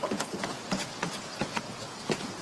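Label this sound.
footsteps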